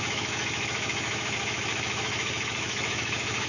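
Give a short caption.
Sawmill band saw running steadily, its blade cutting lengthwise through a sonokeling (Indian rosewood) log as the carriage feeds it past.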